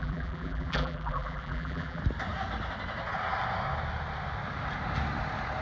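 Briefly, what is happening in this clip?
Fire department command SUV's engine running as it pulls out of the firehouse bay, over the low rumble of the fire apparatus idling inside.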